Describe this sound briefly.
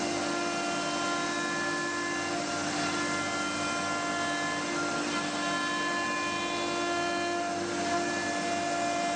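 CNC nesting router's spindle and motion drives running while the bit carves a recessed decorative pattern into MDF board. A steady whine with several held tones rides over the noise of the cut, and some tones shift slightly as the cutter changes direction.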